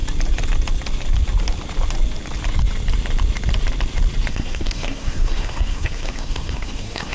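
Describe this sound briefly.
Water lapping and splashing against the hull of a small wooden boat.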